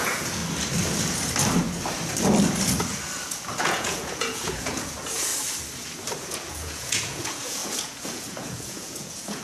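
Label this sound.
applause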